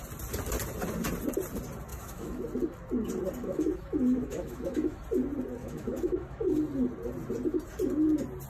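Domestic pigeons cooing: a run of short, low coos, each bending in pitch, from about two and a half seconds in until near the end.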